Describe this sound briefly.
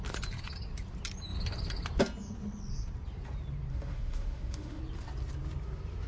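A steady low rumble runs under scattered sharp clicks and metallic clinks as heavy service cables are handled and fed toward the main breaker's lugs.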